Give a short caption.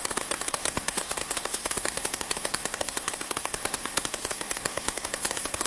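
Steady crackling hiss of radio static, strongest in the highs, with no motor or voice in it: the empty audio channel of an analog 1.2 GHz FPV video receiver.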